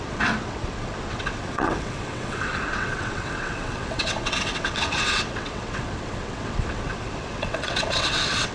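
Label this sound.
toy hovercraft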